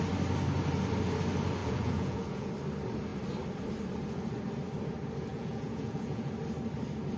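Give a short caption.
Inside a 1990 LiAZ-677M city bus under way.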